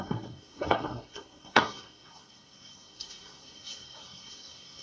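Several sharp knocks and clatters, the loudest about one and a half seconds in, then a steady faint rushing hiss of wind in the forest.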